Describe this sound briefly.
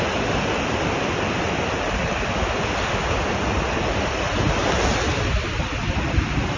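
Sea waves washing onto a sandy beach in a steady hiss of surf, with wind gusting and rumbling on the microphone.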